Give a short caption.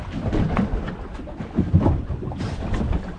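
Wind buffeting the microphone in gusts, a heavy low rumble that swells and eases, with a few short knocks.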